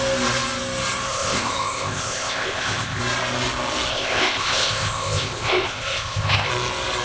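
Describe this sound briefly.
JR Forza 450 radio-controlled helicopter flying, its rotor and motor drone rising and falling in pitch and loudness as it swoops back and forth through repeated passes.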